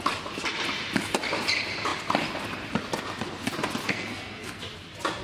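Tennis rally on an indoor hard court: racquets strike the ball and the ball bounces, giving a series of sharp knocks. Short high squeaks of sneakers on the court come in between.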